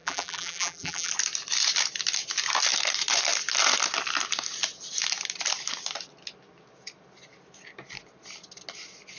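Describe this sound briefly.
Plastic wrapping and pack wrappers of a trading-card box being torn open and crumpled, in repeated crackling bursts.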